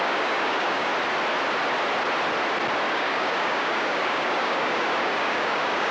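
Steady loud hiss of radio noise on the sound channel of a received amateur television signal, carrying no audio behind the test card.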